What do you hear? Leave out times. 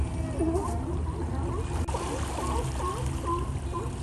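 A hauled-out colony of sea lions calling: many short, overlapping calls that swoop up and down in pitch, one after another without a break, over a low steady rumble.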